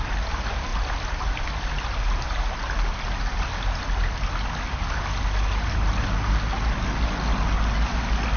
Utena, Lithuania, under the pedestrians bridge
listening under oedestrians bridge. the road is near